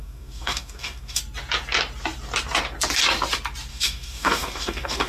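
A folded paper pamphlet being handled and opened out: irregular rustling and crinkling that starts about half a second in, with the loudest crackle a little past the middle.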